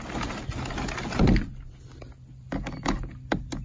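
Handling sounds of a cordless drill and a metal hose clamp while the drill is not running: one sharp knock about one and a half seconds in, then a few light clicks near the end.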